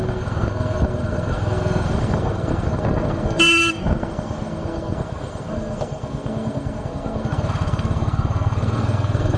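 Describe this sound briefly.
Royal Enfield Hunter 350's single-cylinder engine running through its stock exhaust while riding in traffic, the rumble swelling and easing with the throttle.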